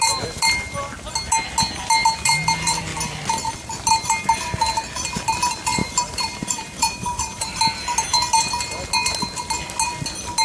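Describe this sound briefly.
A large flock of sheep on the move: many hooves clicking on the road, with a bell ringing steadily among them.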